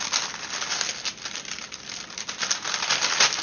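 Glassine paper bag crinkling and rustling as a stack of paper doilies is handled inside it, in irregular rustles, loudest near the end.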